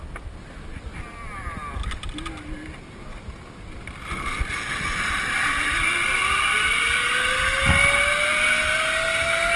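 Zip line trolley running along a long steel cable after a rider sets off about four seconds in: a steady hiss joined by a whine that rises slowly in pitch as the trolley gathers speed.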